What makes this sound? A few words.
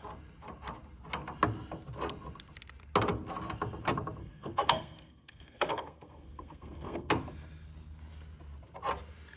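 wrench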